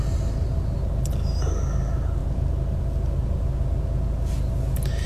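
Steady low rumble of a car heard from inside the cabin while riding, with a faint click about a second in.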